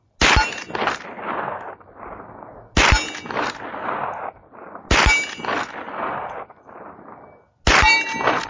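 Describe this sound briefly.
A Rossi R92 lever-action rifle chambered in .357 Magnum fires .38 Special +P rounds.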